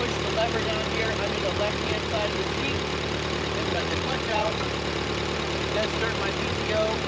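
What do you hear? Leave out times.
Ford 8N tractor's four-cylinder flathead engine running while the tractor is driven through reverse and forward gears in a transmission check.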